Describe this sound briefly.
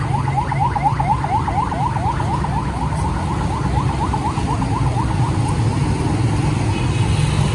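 Steady street traffic and engine rumble, with the hot steel griddle sizzling under naans soaking in butter gravy.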